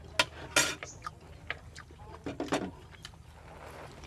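Metal spoons clinking and scraping against ceramic plates and bowls as food is served and eaten, a few sharp separate clinks with the loudest about half a second and a second in and another short clatter near three seconds.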